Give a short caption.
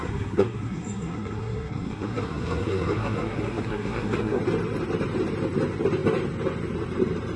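Steady diesel running of road-paving machinery, chiefly a HAMM tandem asphalt roller driving slowly over fresh asphalt, with an asphalt paver's engine alongside.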